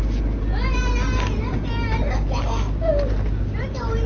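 Children's high-pitched voices calling and shouting in the background, loudest about a second in, over a steady low street rumble.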